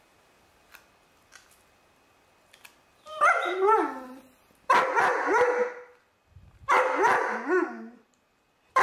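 Dobermann barking: four long, loud barks about a second each, pitch rising and falling within each, starting just before halfway. Before them, a few faint clicks of the puppy's teeth on a bone.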